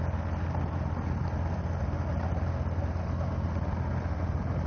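Boat engine running steadily, a low even hum, heard from on deck with wind noise on the microphone.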